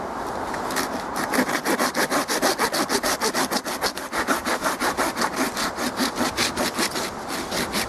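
Folding pruning saw cutting into the resin-rich fatwood of a fallen pine log in quick, even strokes, about five a second. It starts about a second in and stops near the end.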